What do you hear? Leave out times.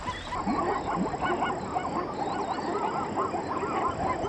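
A dense chorus of many animals calling at once.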